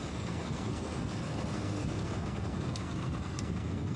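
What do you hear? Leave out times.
Tractor-mounted crash-barrier post driver rapidly hammering a steel guardrail post into the ground over its running engine.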